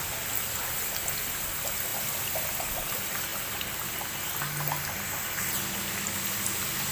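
Samosas deep-frying in hot oil: a steady sizzling hiss with scattered small crackles and pops.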